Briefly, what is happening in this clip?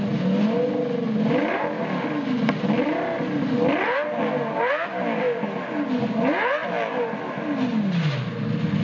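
V10 sports car with oversized megaphone exhaust tips being revved repeatedly at a standstill.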